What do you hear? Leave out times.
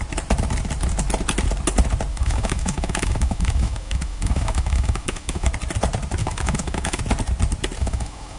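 Typing on a computer keyboard: quick runs of key clicks broken by a few brief pauses.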